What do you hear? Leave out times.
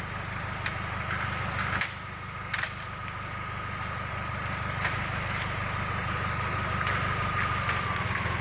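Toyota Land Cruiser 70-series 4x4's engine running at low speed as it crawls over rocks through a stream.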